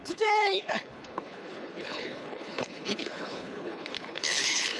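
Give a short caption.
A heavy conventional fishing reel being cranked while fighting a big white sturgeon, its gears and ratchet giving runs of sharp clicks.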